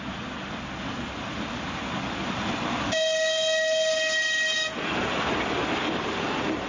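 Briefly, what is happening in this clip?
A diesel-hauled narrow-gauge children's railway train approaches and passes close by, growing louder.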